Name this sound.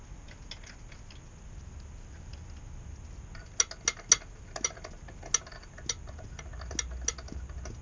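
power tool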